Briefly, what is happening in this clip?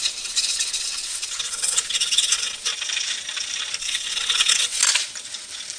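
Drill press boring through a brass knife guard.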